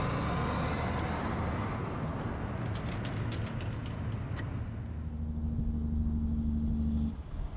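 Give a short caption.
Class 8 semi-trucks passing close by.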